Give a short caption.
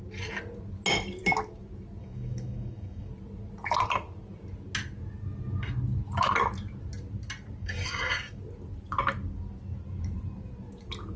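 Steel spoon scraping and clinking against a bowl and drinking glasses as spoonfuls of thick fennel sharbat mixture are poured over ice cubes, with soft wet drips.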